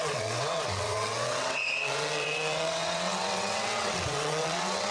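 Yamaha YZF-R1's inline-four engine held at high revs during a burnout, the rear tyre spinning on paving stones. The revs waver at first, climb slowly, dip about four seconds in and rise again.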